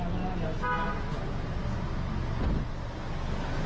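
Street ambience with steady traffic noise. A short pitched sound comes about a second in, and a single sharp thump a little past halfway is the loudest moment.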